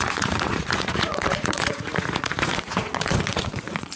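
Clear plastic packaging crinkling as hands handle and pull at it: a dense run of crackles that thins out near the end.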